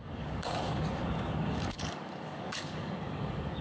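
Steady outdoor background hiss that fades in at the start, with two sharp clicks about two seconds apart, the first under a second in and the second near three seconds in.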